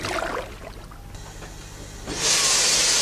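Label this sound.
steam hiss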